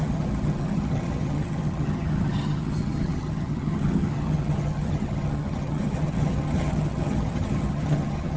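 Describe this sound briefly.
Steady engine and tyre noise heard inside a vehicle's cabin at highway speed.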